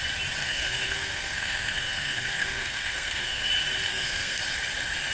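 Steady hiss of food sizzling and simmering in a metal pot over a wood fire.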